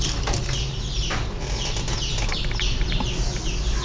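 Small birds chirping in quick, short, falling notes in the background, with a few sharp light clicks and a low steady hum underneath.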